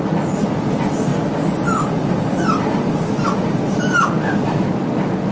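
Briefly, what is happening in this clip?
A dog whimpering.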